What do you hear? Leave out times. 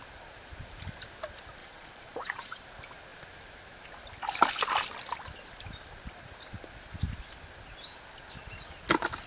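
Hands sloshing and splashing in shallow muddy water while groping for fish, in irregular bursts with quieter stretches between.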